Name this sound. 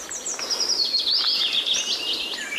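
bird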